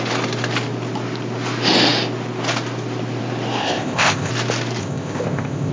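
A woman crying quietly and sniffling a few times, the clearest sniff about one and a half seconds in.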